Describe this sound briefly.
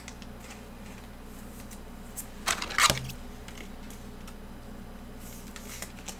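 Trading cards and their packaging being handled: faint rustling with a few short, sharp clicks.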